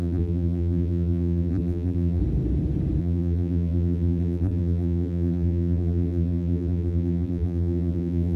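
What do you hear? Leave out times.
Jet airliner cabin noise in flight: a steady low roar of engines and airflow, heard inside the cabin, with a steady hum running through it.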